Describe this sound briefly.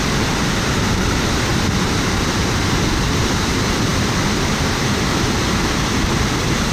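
Waterfall pouring over rock ledges into its plunge pool: a steady, loud rush of falling water.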